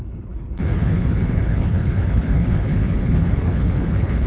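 A moderate road rumble inside a moving car. About a second in, it cuts to the louder, steady rumble of a jet airliner flying low overhead.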